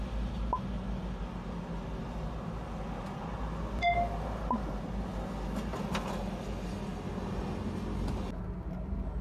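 Steady low hum inside a car, with a few short sharp pops and a brief beep about four seconds in.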